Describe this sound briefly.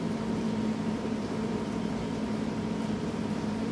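A steady mechanical hum holds one constant pitch with a few fixed overtones over a soft, even hiss, unchanging throughout.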